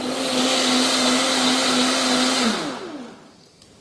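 Electric blender running steadily as it purees cooked asparagus soup, then switched off near the end, its motor falling in pitch as it spins down.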